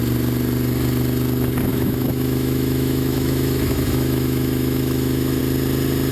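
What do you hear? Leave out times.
Motorcycle engine running under way.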